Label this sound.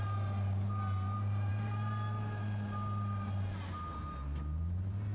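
track loader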